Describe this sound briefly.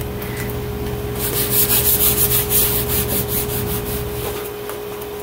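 Adhesive silk-screen transfer stencil being rubbed back and forth on a cotton towel. This is 'fuzzing', which dulls the stencil's stickiness before it is laid on the board.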